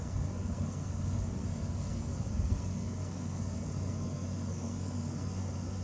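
Steady low mechanical hum like an idling engine, running evenly with no change.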